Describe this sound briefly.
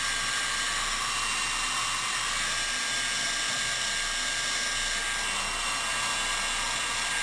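Electric heat gun on its low setting, running steadily: an even rush of blown air with a constant motor whine.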